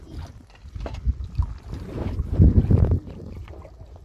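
Wind buffeting the microphone in uneven low rumbling gusts, strongest about two to three seconds in, with a few small knocks.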